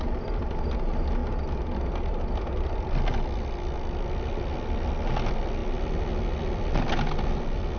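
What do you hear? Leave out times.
Wind rushing over the microphone of a camera riding on a moving road bike, a steady low rumble mixed with tyre noise on the pavement, with a few short clicks and knocks along the way.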